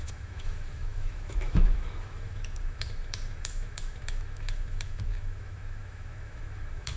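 Small sharp clicks and ticks of hands and a thin metal tool working a fly clamped in a fly-tying vise, with one dull thump about one and a half seconds in. The clicks come thickest in the middle and again near the end.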